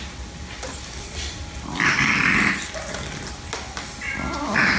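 A cat vocalising twice, briefly: once about two seconds in and again near the end, over a quiet room.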